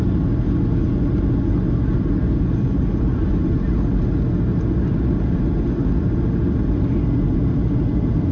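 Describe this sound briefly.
Steady low rumble of engine and airflow noise inside the cabin of a Ryanair Boeing 737-800 in flight.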